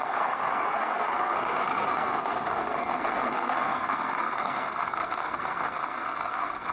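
Electric motor and propeller of an E-flite Cessna 150 RC model plane, running as a steady hum while the plane lands and rolls out on the runway. The hum eases slightly near the end.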